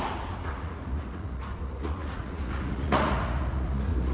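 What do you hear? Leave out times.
Padel rally: the ball cracking off solid padel rackets and knocking against the court and the glass walls, about five sharp hits spaced irregularly. A steady low hum runs underneath.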